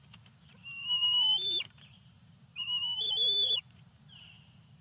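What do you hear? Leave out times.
Juvenile bald eagle giving food-begging calls.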